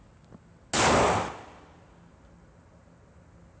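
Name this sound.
pistol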